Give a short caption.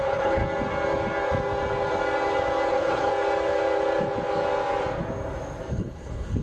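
A CSX freight locomotive sounds its multi-note air horn in three long blasts for the grade crossing as it approaches.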